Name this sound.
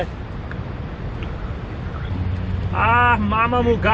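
engine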